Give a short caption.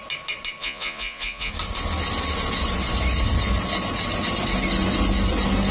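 Wire brush scrubbed over a fresh weld bead on thin steel square tube to clean it. A sharp tap comes first.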